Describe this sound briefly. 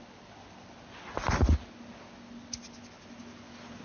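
A kitten playing with a sandal on a wooden floor: faint scratching and light clicks.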